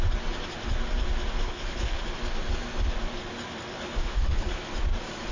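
A scratch-off card being scratched by hand, with irregular low thumps and rumble over the faint steady hum of an electric fan.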